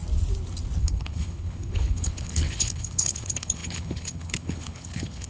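Footsteps of a person and a leashed dog walking on a concrete sidewalk, with the metal ring and clip of the dog's collar and leash jingling: irregular light clicks and jingles over a low rumble.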